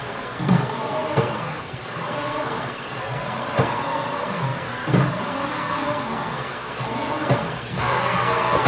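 Haas VF-4SS CNC vertical mill running, its axis servo motors whining up and down in pitch about once a second as the axes move back and forth, with several sharp clicks.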